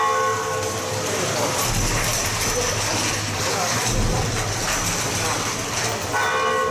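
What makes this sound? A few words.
bell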